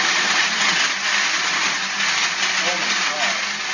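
Countertop blender running loudly and steadily.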